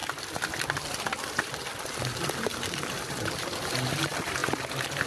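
Water running and pouring steadily, with many small splashes and drips.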